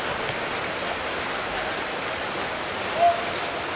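Steady, even hiss of outdoor ambience at a rugby sevens match, with one short shouted call about three seconds in.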